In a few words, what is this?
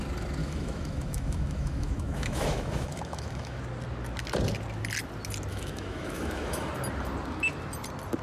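road traffic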